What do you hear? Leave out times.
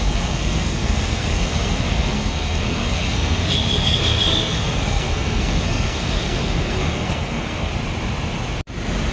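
Road traffic with diesel buses and a jeepney passing close by: a steady engine rumble and tyre noise.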